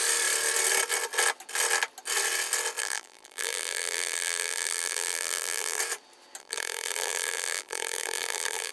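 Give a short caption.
Bowl gouge cutting a spinning, still-wet spalted sugar maple bowl blank on a wood lathe: a rough shaving noise.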